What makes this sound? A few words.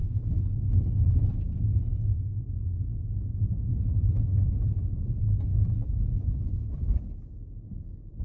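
car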